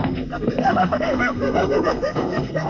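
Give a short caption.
Wolves yelping and snarling in a rapid run of short, rising-and-falling cries.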